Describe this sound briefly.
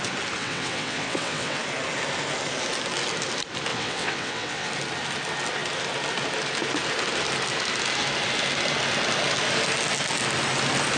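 N-scale Kato SD70MAC model locomotive, freshly cleaned and re-greased, hauling a string of freight cars along the layout's track. Its small wheels make a steady, even rolling rattle, with scattered sharp clicks.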